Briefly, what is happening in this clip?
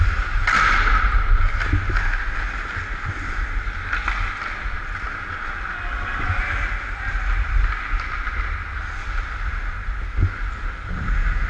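Ice skate blades scraping and carving on the rink ice, a steady hiss picked up by a body-worn camera while skating, with a low rumble of movement on the microphone. A few sharp knocks cut through.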